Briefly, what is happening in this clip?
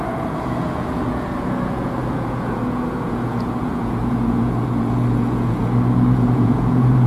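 Japanese police motorcycle siren: a single wail that jumps up sharply.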